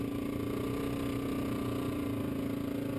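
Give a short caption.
ATV (quad) engine running steadily, heard close up from the machine itself.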